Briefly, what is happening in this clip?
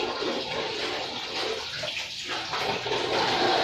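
Water running and splashing in a tiled shower stall as it is being cleaned, a steady rushing with small irregular changes.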